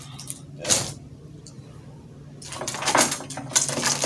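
Knocks and clatter of rawhide wayang kulit puppets being swung and struck during a puppet fight: one sharp knock about a second in, then a run of quick knocks and rattles in the last second and a half. A steady low hum runs underneath.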